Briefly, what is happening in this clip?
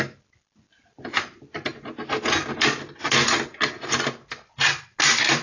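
Small magnetic blocks clicking and clacking on a metal tray as they are moved and set in place. A single tap comes first.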